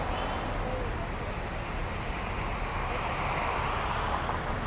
In the corner of the street, Followed a blind, The visually impaired person is practicing walking on city streets, Zoom H6 Ms + SENNHEISER ME67
Taipei City, Taiwan, 21 January 2014